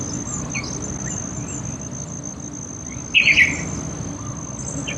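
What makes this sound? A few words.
bird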